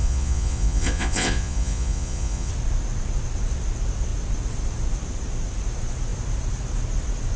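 A few light clicks of small metal rocker-arm parts being handled, about a second in, the loudest a single sharp click; otherwise only a faint steady low hum.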